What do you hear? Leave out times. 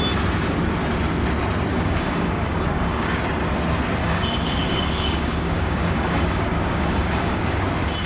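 Airbus A320neo jet airliner touching down and rolling out, its engines making a loud, steady rush of noise.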